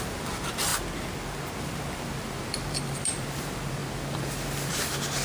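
Small metallic clicks and handling noise from an ASSA pin-tumbler lock cylinder worked in the hands, with one sharp click about three seconds in and a brief soft rubbing near the end as the cylinder's parts are worked apart.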